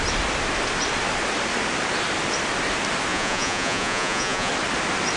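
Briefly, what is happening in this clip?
Rural outdoor ambience.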